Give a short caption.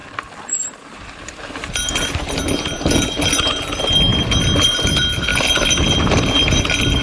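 Mountain bike rolling down a rocky dirt trail: tyres crunching over dirt and stones and the bike rattling over bumps, with rumbling wind on the microphone.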